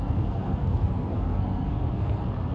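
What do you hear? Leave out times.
Steady low rumble of road and engine noise inside a car cruising at highway speed.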